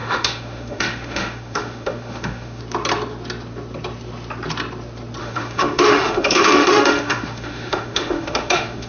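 Small steel chain and quick-connect link on a body-grip trap clinking and clicking as they are hooked together by hand, with a louder flurry of metal clatter about five and a half seconds in.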